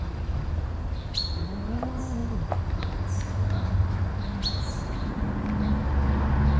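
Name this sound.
bird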